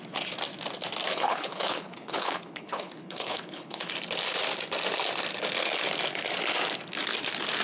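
Clear plastic bag crinkling and rustling as plastic model-kit sprues are handled and pulled out of it, in irregular crackles that grow louder about halfway through.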